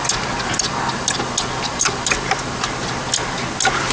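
Computer mouse clicking: about ten short, sharp clicks at irregular intervals as points of a spline curve are placed one after another in CAD software.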